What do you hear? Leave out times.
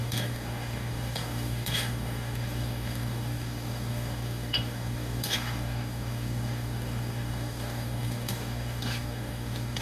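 Plastic spatula scraping and tapping against a nonstick wok and a plate as cooked yardlong beans and pork are scooped out, in scattered irregular strokes over a steady low hum.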